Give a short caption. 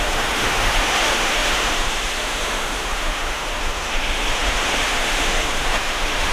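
Wind-driven lake waves breaking and washing up a sandy shore in a steady, unbroken rush, with strong wind buffeting the microphone as a low rumble.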